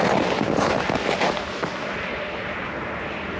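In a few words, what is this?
footsteps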